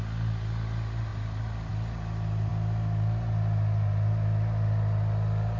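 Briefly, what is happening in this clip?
Honda CB1000R's 998 cc inline-four engine idling steadily, with no revving.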